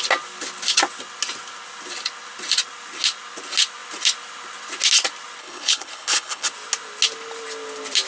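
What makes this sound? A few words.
knife cutting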